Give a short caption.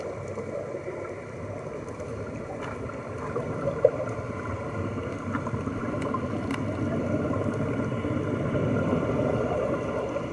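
Underwater ambience picked up by the camera: a steady, muffled rush of water and bubbling from the air-fed dive helmets of underwater scooters.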